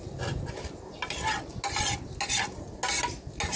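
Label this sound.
spoon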